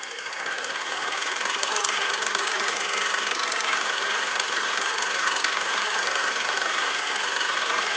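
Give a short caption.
A machine running steadily, with a constant high whine over a noisy mechanical clatter.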